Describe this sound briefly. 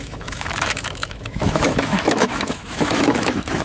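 Hands crumbling dry noodles and stirring them into a dry, powdery fishing-bait mix in a plastic basin: a dry crackling rustle with many small clicks.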